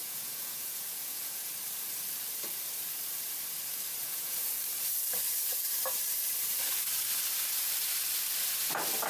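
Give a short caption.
Stir-frying in an F4 Blue Diamond nonstick wok: a light sizzle builds slowly.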